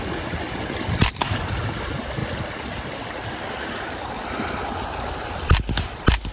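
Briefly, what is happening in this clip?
Suppressed Ruger 10/22 short-barreled rifle firing .22 LR semi-automatically: about twenty shots in uneven strings, the last a quick run of about seven shots.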